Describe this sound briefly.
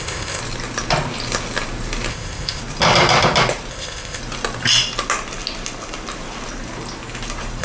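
Pots and pans clanking several times.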